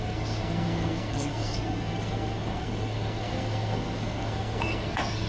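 Steady low hum inside a moving Otis Gen2 Lumina gearless, belt-driven traction elevator car during its ride, with one sharp click near the end.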